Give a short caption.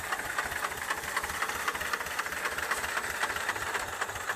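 Vladimirets T-25 tractor's two-cylinder air-cooled diesel engine running steadily, with an even, regular beat.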